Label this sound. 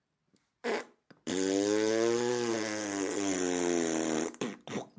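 fart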